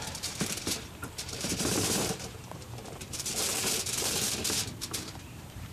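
Metal clicking and rattling of a hinged wire grill basket as its pins are undone and the top grate is lifted open, in two rattling stretches about two and four seconds in.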